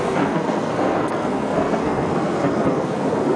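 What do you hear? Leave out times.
Thunderstorm: steady rain with two rolls of thunder.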